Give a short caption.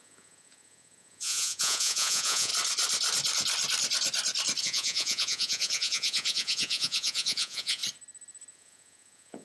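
Hand-drill friction fire: a wooden spindle spun back and forth between the palms, grinding into the notch of a wooden hearth board to build a coal.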